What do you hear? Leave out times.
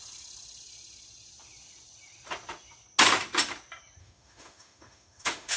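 Aluminium extension ladder being handled and set up.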